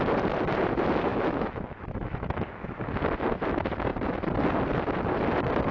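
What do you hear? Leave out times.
Wind buffeting the microphone on a speedboat running fast on its Yamaha outboard motors, with the rush of engine and water beneath.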